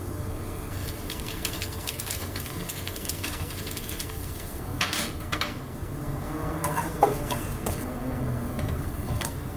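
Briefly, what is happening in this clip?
Water boiling in a small pot, with scattered pops and crackles. A foil seasoning packet crinkles as it is shaken out over the water.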